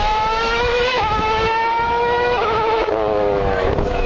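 Formula One car's 2.4-litre V8 engine running at pit-lane speed: a high engine note that climbs slowly in pitch with a few small steps, then turns unsteady and wavering in the last couple of seconds.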